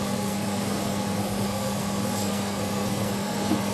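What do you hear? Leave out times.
A steady, even hum with a constant hiss, unchanging throughout, with two faint low thumps along the way.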